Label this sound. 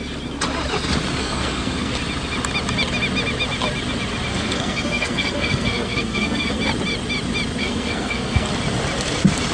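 outdoor ambience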